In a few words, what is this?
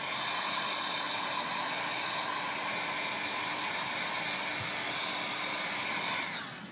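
heat gun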